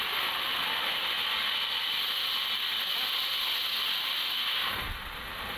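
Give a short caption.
Sawmill band saw running and cutting lengthwise through a teak log: a steady hiss of the blade in the wood.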